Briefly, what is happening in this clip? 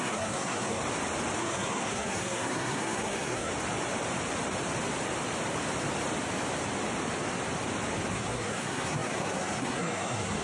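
Fast white-water river rushing over rocks.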